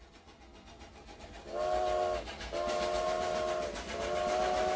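Steam locomotive chugging and growing louder, then its whistle blowing three blasts, each a chord of several notes.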